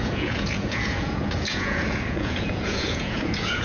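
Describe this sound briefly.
Close-up chewing of a mouthful of juicy pomelo pulp mashed with chili.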